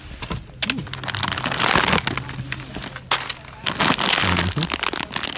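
Plastic snack bag and packaging crinkling and rustling in the hand, in irregular crackly bursts, loudest about one and a half seconds in.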